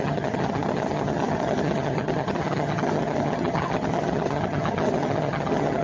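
Fireworks crackling: a fast, continuous run of many small overlapping cracks and pops from low white-gold crackle bursts.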